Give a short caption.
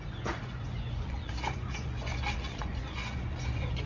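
Outdoor ambience: scattered sharp clicks and short high tones over a steady low hum.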